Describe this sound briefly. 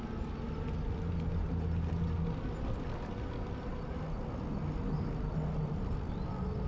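Steady rumble with wind buffeting the microphone, coming and going in gusts, while riding a bicycle.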